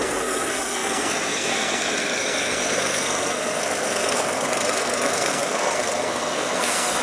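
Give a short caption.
Passenger trains running past close by on curved track, a steady rolling rumble of wheels on rail.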